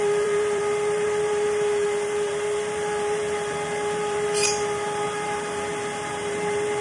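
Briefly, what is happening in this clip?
Ebmpapst 6318/19HP 48V tube-axial server fan with double ball bearings running at speed: a steady whine over an even rush of air.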